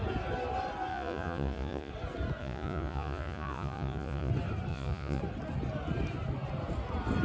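Football crowd in the stands, many voices shouting and singing at once just after the home side's second goal, with wind rumbling on the microphone.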